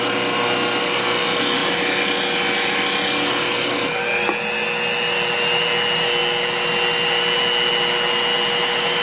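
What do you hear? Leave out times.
Homemade disc sander driven by a circular-saw motor, running with a steady whine while pine is pressed against the sanding disc.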